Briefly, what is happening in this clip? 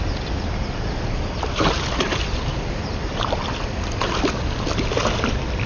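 Steady low rumbling outdoor noise, with a handful of brief sharp clicks spread through it.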